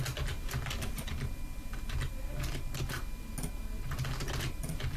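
Computer keyboard keys and mouse buttons clicking in irregular clusters of quick taps, over a low steady hum.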